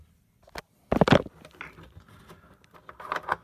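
Handling noise from a camera and lens adapter being moved in the hands: scattered light clicks and knocks, with one louder clunk about a second in and a few more clicks near the end.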